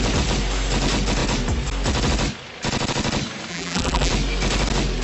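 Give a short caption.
Loud, rapid clattering over a steady deep rumble from a moving T-80BV tank, heard from on top of the hull.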